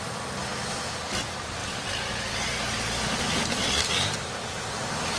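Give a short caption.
Off-road 4x4 engines revving, the pitch swinging up and down several times, over steady engine noise as the vehicles crawl across rough ground.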